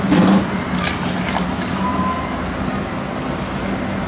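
A short clatter about half a second in, followed by a few faint clicks, over a steady low hum.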